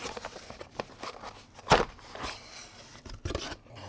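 Small cardboard box being handled and opened: scraping and rustling of the cardboard flaps with several short, sharp clicks, the loudest about two seconds in.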